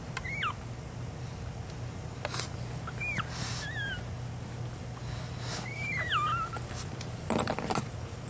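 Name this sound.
puppy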